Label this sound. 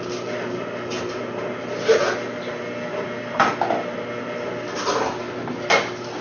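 juicer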